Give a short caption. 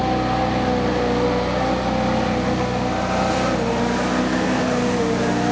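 Snowmobile engine held at high revs as the sled skims across open water, its pitch wavering a little.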